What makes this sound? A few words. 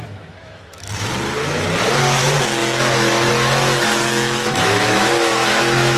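buggy engine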